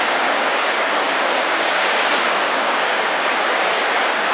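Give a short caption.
Ocean surf heard as a steady, even wash of noise with no separate breaking waves standing out.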